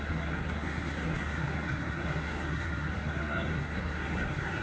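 Steady cabin noise of a Boeing 737-800 in cruise: the drone of its CFM56 turbofan engine mixed with the rush of air along the fuselage, heard from a window seat beside the engine.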